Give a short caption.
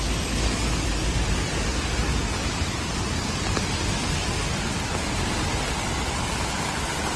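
A steady rush of water: a tiered fountain spilling into its basin, mixed with rain and the hiss of cars on the wet street.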